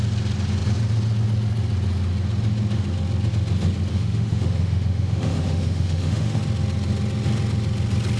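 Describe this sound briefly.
Diesel locomotive engines running steadily with a deep, even drone.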